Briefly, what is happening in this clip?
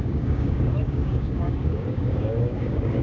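A car engine running at a low, steady rumble as a red Ford Mustang drives slowly past close by, with voices faint behind it.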